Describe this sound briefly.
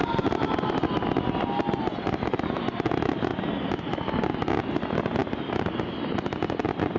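A fireworks display: a dense, continuous barrage of crackling and popping, with several whistles falling in pitch.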